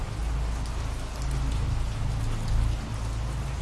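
Steady rain from an ambient rain recording, with scattered individual drops ticking and a low rumble underneath.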